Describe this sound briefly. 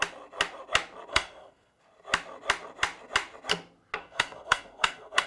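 A small hammer tapping a truss rod down into its tight-fitting routed slot in a wooden guitar neck blank.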